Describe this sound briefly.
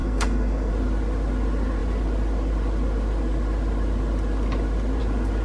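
A steady low hum with no change in level.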